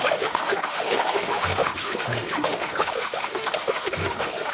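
Water splashing and sloshing as a hand swishes rapidly back and forth through a tub of water, scrubbing a small plastic toy under the surface: a continuous run of quick small splashes.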